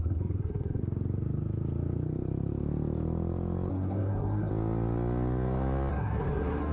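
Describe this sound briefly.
Yamaha R15 M's single-cylinder engine through a loud aftermarket SC Project exhaust, heard from the rider's seat while riding. Its note starts choppy, climbs steadily as the bike accelerates in gear.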